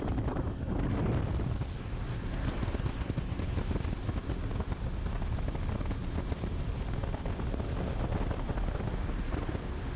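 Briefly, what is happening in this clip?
A Johnson outboard motor pushes an aluminium jon boat along at speed, with heavy wind buffeting the camera microphone.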